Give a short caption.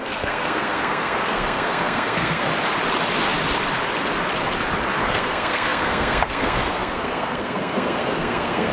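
Rushing whitewater of a shallow river rapid heard from a kayak running it, a loud, steady roar of water with low rumbling on the microphone.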